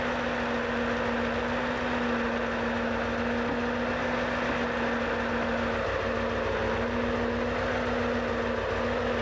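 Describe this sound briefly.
Scania R650 timber truck's V8 diesel running steadily while it drives the Palfinger timber crane's hydraulics, a constant droning hum with a steady pitch.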